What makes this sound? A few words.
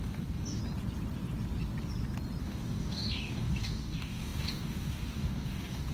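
bird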